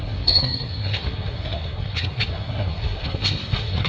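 Dry leaf litter crackling and rustling in small scattered clicks as macaques move and feed, over a steady low rumble. One short, high squeak about half a second in.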